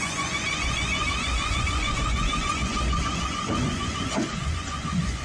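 South Western Railway Class 450 Desiro electric multiple unit moving off, its traction equipment whining with a steady tone and warbling higher tones over a growing rumble of wheels. A single sharp clank comes about four and a half seconds in.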